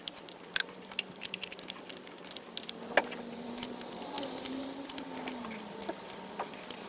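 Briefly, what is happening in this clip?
Light, irregular metallic clicks, clinks and rattles of small hardware and hand tools being handled while a carburetor riser and carburetor are fitted onto a V8's intake manifold.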